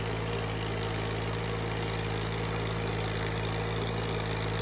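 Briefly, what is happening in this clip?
Massey Ferguson 240 tractor's three-cylinder diesel engine running steadily under load as it pulls an implement through a flooded paddy field, growing slowly louder as it comes closer.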